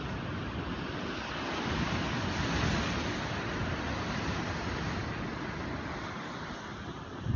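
Wind blowing across the microphone over the wash of the sea breaking below the cliffs, a steady rushing noise with stronger gusts near the end.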